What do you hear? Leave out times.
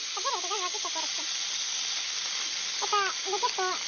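Oil sizzling steadily in a frying pan of samsa, with a high-pitched voice talking quietly in the background a few times.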